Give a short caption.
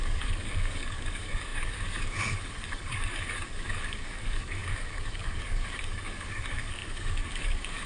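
Mountain bike riding over a rough dirt trail: a constant low rumble from the tyres and wind buffeting the microphone, with frequent small rattles and clicks from the bike.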